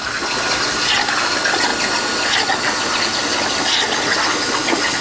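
Unimig Razor Cut 45 plasma cutter on a CNC table cutting 1.6 mm mild steel: a steady rushing hiss of the arc and its air, with scattered crackles.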